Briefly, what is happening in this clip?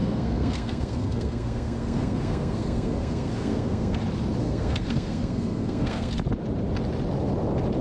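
Evinrude 90 HO outboard motor running steadily as the boat cruises, with heavy wind buffeting on the microphone.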